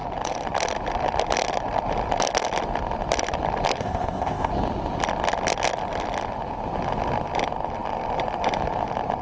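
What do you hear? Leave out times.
Wind rushing over the microphone of a camera on a moving road bike: a loud, steady noise, with frequent short knocks as the road jolts the camera.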